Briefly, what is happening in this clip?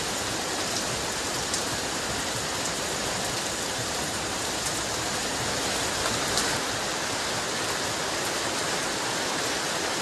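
Heavy rain falling steadily: a dense, even hiss of rain, with now and then a sharper tick of a single drop hitting close by.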